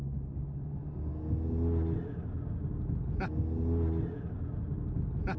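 Turbocharged Audi engine with an IS38 turbo accelerating in bursts, its note rising, then lifting off the throttle twice, with a sharp crack at each lift-off about two seconds apart.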